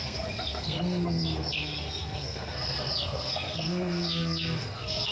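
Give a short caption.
Many small birds chirping constantly in quick, high, falling notes.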